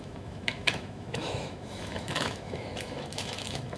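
Light, scattered clicks and taps of small plastic toy seats being handled and slotted onto the plastic base of a Sylvanian Families Seaside Merry-Go-Round.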